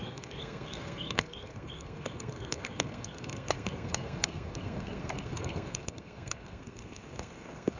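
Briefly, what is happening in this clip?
Wood fire burning in a fire stand, crackling with sharp, irregular pops over a soft hiss.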